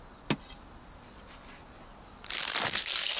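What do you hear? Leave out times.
Water running from a tap in several bursts.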